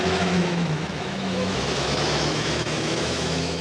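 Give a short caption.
Motor vehicle engine running, a steady low hum that wavers slightly in pitch, with road and air noise over it.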